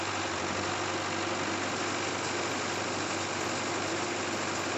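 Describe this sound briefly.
A generator set's engine running steadily together with an electrically driven corn sheller running empty, with no corn fed in yet: a loud, even mechanical din with a low steady hum underneath.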